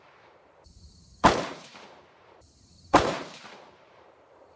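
Two rifle shots from an AR-15 with an 18-inch .223 Wylde match upper, about a second and a half apart, each a sharp crack with a fading echo. They are slow aimed fire for a group.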